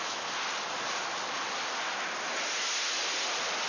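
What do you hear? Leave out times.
F/A-18 jet engines running at high power for catapult launches on a carrier flight deck, heard as a steady rushing noise whose character shifts abruptly several times.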